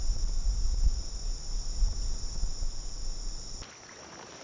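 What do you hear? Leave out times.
Steady chorus of insects, a constant high-pitched trill, over a heavy low rumble that rises and falls.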